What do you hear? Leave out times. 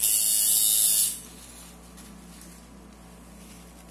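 Two hissing squirts from a spray bottle.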